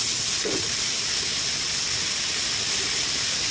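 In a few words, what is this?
frying food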